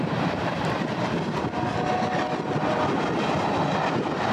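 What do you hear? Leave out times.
Freight train cars rolling past on the track: a continuous, fairly loud rumbling noise.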